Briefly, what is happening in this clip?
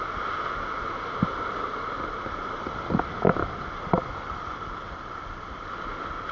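Surf washing against sea rocks, a steady dull wash. Over it come a few sharp clicks or knocks.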